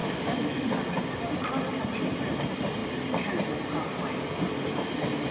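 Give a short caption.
Thameslink Class 700 electric multiple unit running past on the track, its wheels clicking over the rail joints with a steady electric hum.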